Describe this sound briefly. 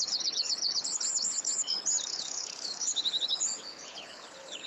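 Small birds singing: quick, high, rapidly repeated trills and chirps over a steady background hiss.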